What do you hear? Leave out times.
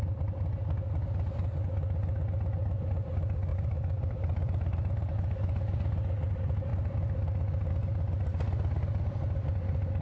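Harley-Davidson Breakout's V-twin engine running steadily while the motorcycle is ridden.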